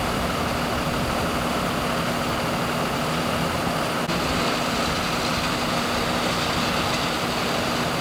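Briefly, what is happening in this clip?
Steady roadside background noise with a faint, even low engine hum from idling vehicles.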